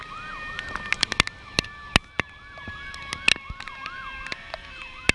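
A distant emergency-vehicle siren in yelp mode, its pitch rising and falling about four or five times a second, with many sharp taps and clicks over it.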